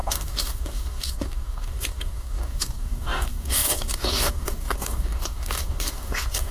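Close-miked chewing and biting of spoonfuls of mousse cake: a steady run of small, sharp mouth clicks and crunches over a low hum.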